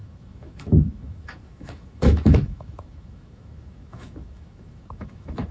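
Cats tussling against a fabric pop-up play tunnel on a wooden floor: a thump about half a second in, then two louder thumps close together near the middle, with lighter scuffs and taps later.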